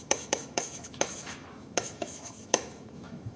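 Yellow chalk on a green chalkboard as characters are written: faint, sharp taps and short scrapes, about ten at irregular intervals.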